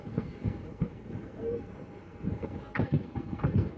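Train running on the rails, its wheels knocking irregularly over the track, with a run of louder knocks about three seconds in.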